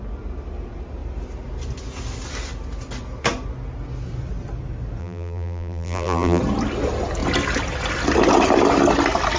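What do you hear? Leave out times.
TOTO tank-type toilet flushed with its chrome side trip lever.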